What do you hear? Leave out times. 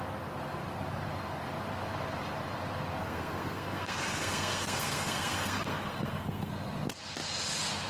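Norfolk Southern GE C40-9W and C40-8W diesel locomotives approaching under power, their engines rumbling and slowly growing louder.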